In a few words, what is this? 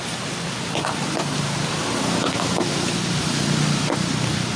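taps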